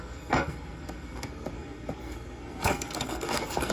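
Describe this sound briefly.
Small cardboard box being cut open with a pocket knife and handled: a string of separate sharp taps and clicks.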